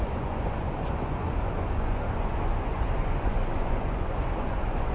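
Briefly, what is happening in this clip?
City street traffic: a steady low rumble of passing vehicles, with a few faint clicks over it.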